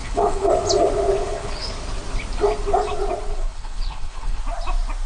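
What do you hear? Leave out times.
Domestic hens clucking with repeated drawn-out calls, with small birds chirping around them.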